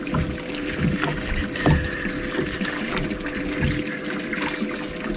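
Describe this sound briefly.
Small waves lapping and slapping against a bass boat's hull in irregular soft knocks, over a faint steady hum.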